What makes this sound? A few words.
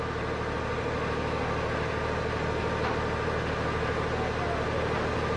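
engine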